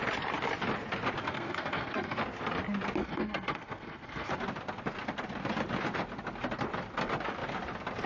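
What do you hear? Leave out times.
Heavy rain pattering on the roof of a camper van, a dense steady crackle of drops. A few louder knocks or rustles stand out.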